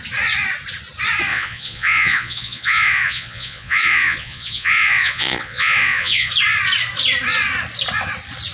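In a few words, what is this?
crow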